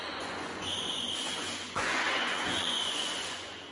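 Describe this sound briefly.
Fireworks going off inside a corrugated pipe tunnel.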